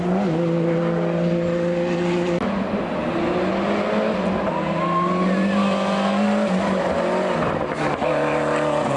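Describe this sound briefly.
Historic rally cars at full throttle on a closed stage, among them an air-cooled flat-six Porsche 911. Loud engines rise in pitch through each gear and drop back at every shift, as one car after another goes by.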